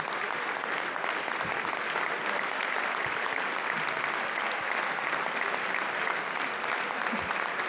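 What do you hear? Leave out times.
Dense, steady applause from a large crowd of deputies clapping together.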